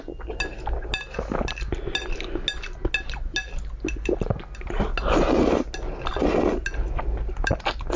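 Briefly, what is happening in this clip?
Close-miked eating of spicy instant noodles and glazed eel.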